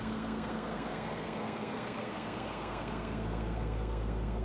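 Tractor engine running steadily under a loud hiss of water jetting from the Vulkan 6 applicator's injection nozzles as the lines are flushed. The engine's low drone grows stronger about three seconds in.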